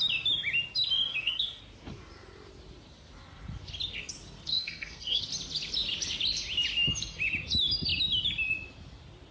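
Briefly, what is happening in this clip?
Songbird singing.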